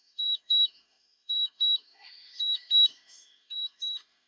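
Drone remote controller beeping a low-battery warning: high-pitched double beeps repeating about once a second while the drone returns home on its own.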